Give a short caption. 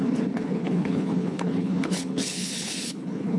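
Cordless drill/driver backing out panel bolts, its motor whining in short bursts that rise as it spins up.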